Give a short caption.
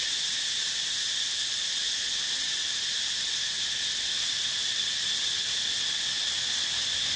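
Insects buzzing in a steady, high-pitched chorus.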